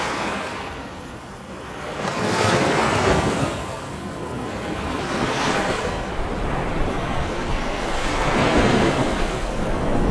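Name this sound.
sea waves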